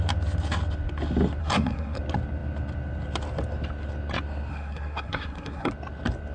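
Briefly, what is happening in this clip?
Handling of a home-built PVC pipe transducer mount as it is worked loose and lifted off its 3D-printed deck base.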